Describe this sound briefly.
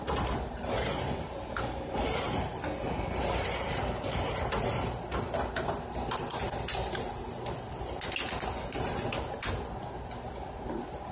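Scattered light clicks and taps from an opened-up Bernette sewing machine's mechanism being handled and turned by hand during oiling, with a few short rustling sounds; no motor running.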